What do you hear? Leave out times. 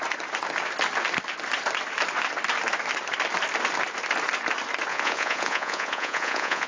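Small crowd applauding steadily, many hands clapping at once in a sustained round of applause.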